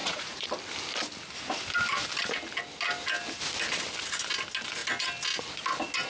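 Hydraulic hose quick couplers (Pioneer-type) being pushed onto the loader's ports: a string of sharp metal clicks and clinks of the steel fittings, some with a brief ring.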